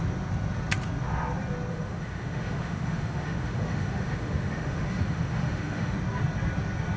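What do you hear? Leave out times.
Steady low hum of a casino floor with scattered sharp clicks, about a dozen, of the buttons on a video poker machine being pressed to hold and deal cards. The machine itself plays no game sounds.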